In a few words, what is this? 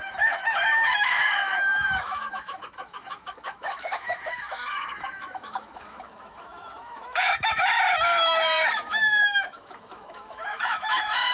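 rooster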